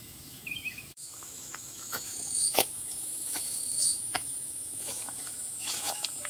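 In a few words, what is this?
insects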